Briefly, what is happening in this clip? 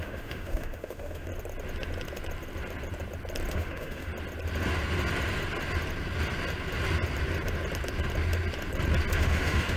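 Wind buffeting a bike-mounted camera's microphone on a fast road-bike descent, with road noise from the tyres on asphalt. The rushing swells and eases as the speed changes.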